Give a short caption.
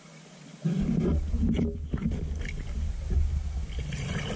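Scuba diver breathing through a regulator underwater.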